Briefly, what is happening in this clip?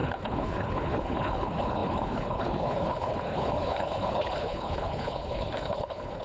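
Wind rushing over the camera microphone and tyre noise on the road as a carbon high racer recumbent bicycle descends fast.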